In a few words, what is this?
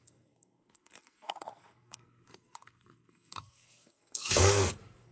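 cordless drill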